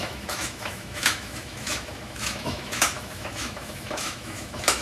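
Hand pepper mill grinding a five-berry peppercorn blend, a short crunching rasp with each twist, about two a second.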